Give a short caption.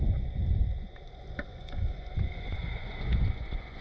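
Muffled underwater sound from a submerged camera.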